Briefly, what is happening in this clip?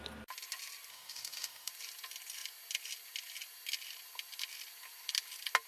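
Small screwdriver backing out screws from the X-ray sensor's panel: a run of light, irregular metal clicks and scrapes.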